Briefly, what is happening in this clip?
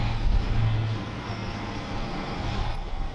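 Steady engine noise of vehicles at an airport forecourt.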